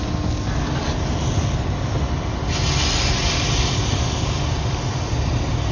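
Steady hiss of a hot gas grill, with whole barramundi cooking on a cedar plank over the burners. The hiss grows louder and brighter about two and a half seconds in.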